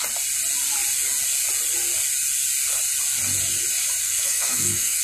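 A steady high-pitched hiss, with a few faint soft low rustles in the second half.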